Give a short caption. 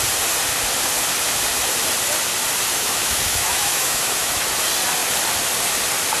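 Small waterfall pouring steadily into a rock pool: a constant rushing hiss of falling water.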